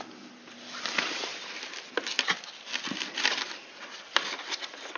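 Rustling and a scatter of short, light clicks and taps from hands working wiring and plastic parts around a motorcycle's battery compartment.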